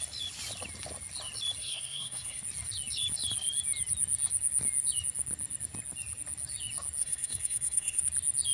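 Insects calling in a steady, high, rapidly pulsing drone, with birds giving many short chirps over it.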